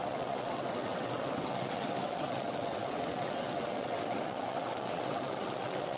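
O-gauge model train running on three-rail track, a steady rumble of wheels and motor as a small steam-outline locomotive pulls log cars past.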